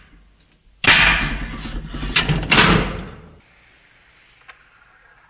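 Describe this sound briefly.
Draft Top Pro tabletop can opener being worked on a drink can: a sharp click.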